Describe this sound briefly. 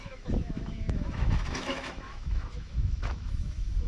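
Indistinct chatter of several people around a horse corral, with horses shifting and stepping on packed dirt and scattered low thumps.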